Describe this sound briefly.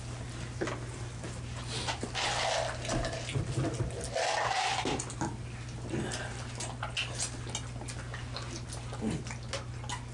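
Mukbang eating noises at a seafood-boil table: scattered clicks and cracks of crab shells and shrimp being picked apart.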